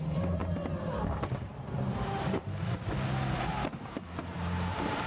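Fireworks display: many overlapping bangs from bursting aerial shells and launches over a continuous low rumble.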